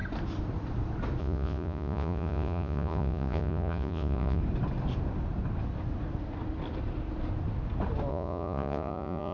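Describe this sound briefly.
Alpine coaster cart running down its metal rails: a steady rumble and rattle of wheels on track, with wind on the microphone.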